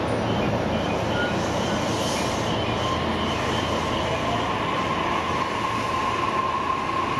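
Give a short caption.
JR East E531-series electric train pulling out and accelerating: the inverter-driven traction motors whine in rising tones over the rumble of wheels on rail.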